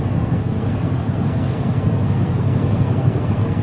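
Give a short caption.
Steady low drone of the ferry Aogashima-maru's engines running under way at sea, with a constant rush of wind and water noise over it.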